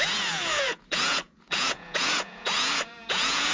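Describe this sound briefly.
Cordless drill boring a hole through the plastic frame of a dive mask.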